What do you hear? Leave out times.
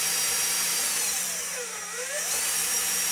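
Handheld electric drill with an 11/32-inch bit boring through the cajon's top panel, widening the hole for the pickup.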